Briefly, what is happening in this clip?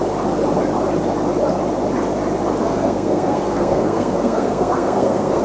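Steady bubbling, churning water noise from a working aquarium: its water circulation and aeration running continuously without a break.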